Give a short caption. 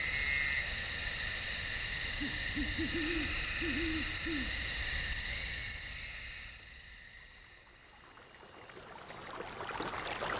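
Nature-sound tracks from the BRICA Magical Firefly crib soother.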